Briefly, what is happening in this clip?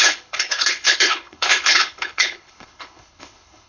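Metallic clinks and clicks of a 7/16 wrench working the bolt at the back of a motorcycle seat, coming in irregular clusters.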